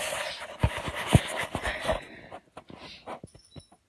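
Rustling and bumping handling noise from a phone being moved about, with a few dull thumps in the first two seconds, then a handful of faint clicks.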